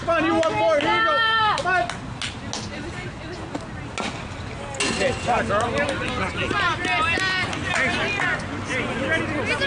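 High-pitched young voices shouting and cheering at a softball game, in two spells, with a single sharp crack a little before the middle and a couple of fainter clicks just before it.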